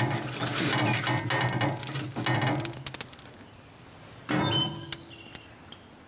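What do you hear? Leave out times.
Intermittent knocks and clatter, with short bird chirps now and then.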